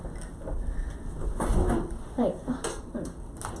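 Small hard plastic toy parts clicking and tapping as pieces of a miniature lightsaber are handled and fitted together: a few short, scattered clicks.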